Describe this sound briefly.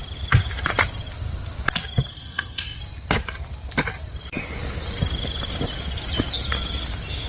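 Sharp, irregular strikes of a hand tool chopping.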